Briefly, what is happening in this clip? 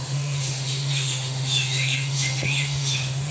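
Birds calling in the background.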